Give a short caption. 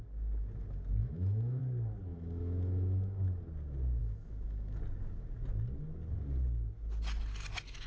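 Small car's engine heard from inside the cabin, driven slowly with the revs rising and falling several times as it accelerates and eases off.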